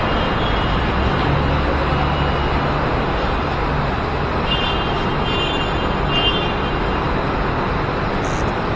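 Steady low rumble of outdoor background noise, with a few faint short high tones about four and a half to six and a half seconds in.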